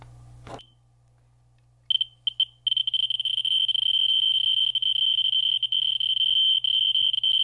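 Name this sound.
survey meter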